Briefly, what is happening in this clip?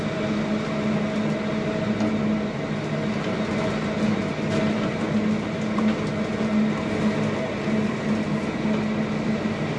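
Manx Electric Railway electric tramcar running steadily, heard from the motorman's platform. Its motors and gearing give a steady hum over the rumble of the wheels.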